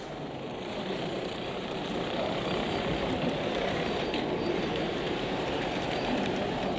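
Steady hall din around a running Märklin H0 model railway layout, with model trains rolling over the track and a few faint clicks.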